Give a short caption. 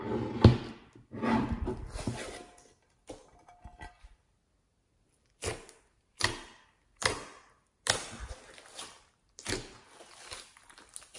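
A large mass of mixed glittery slime being squeezed, folded and poked by hand, giving irregular wet squelches, pops and crackles in bursts, with two short pauses.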